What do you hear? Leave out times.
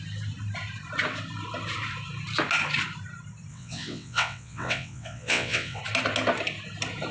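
Small metal clicks and clinks as the steel plates and retaining ring of an automatic transmission's C2 clutch pack are worked out of the clutch drum by hand, over a steady low hum.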